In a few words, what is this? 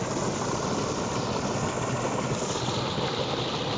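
floodwater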